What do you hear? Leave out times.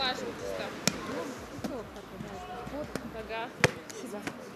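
Beach volleyball being played.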